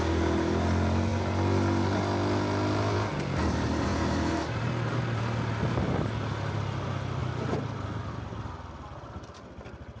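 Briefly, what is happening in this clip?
Honda Super Cub C125 single-cylinder engine and exhaust under way, the pitch climbing and dropping back several times as the bike accelerates and shifts up through its gears.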